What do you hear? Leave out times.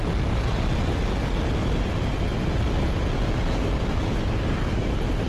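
Steady road and wind noise from a Yamaha scooter being ridden at speed, with its engine running underneath.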